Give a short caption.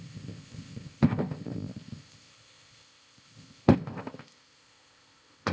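Sledgehammer blows smashing an old bathtub to pieces.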